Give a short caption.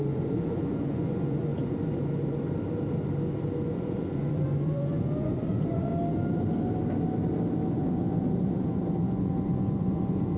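Boeing 777 twin turbofan engines heard from inside the cabin, spooling up for takeoff. A whine rises in pitch, holds.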